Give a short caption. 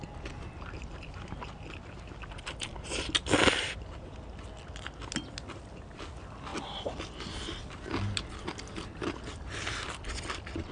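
People eating noodles in broth: several loud slurps of the noodles.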